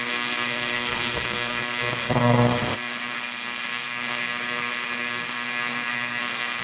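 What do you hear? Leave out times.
AC TIG welding arc on cast aluminium: a steady, loud electrical buzz with a strong high hiss.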